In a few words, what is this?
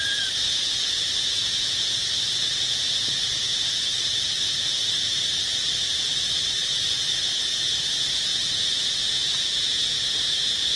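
insects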